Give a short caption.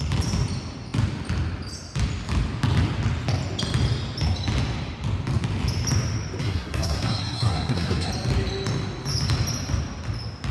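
Several basketballs bouncing on a sports hall floor as players dribble, giving many overlapping, irregular thuds, with short high squeaks from sneakers on the floor.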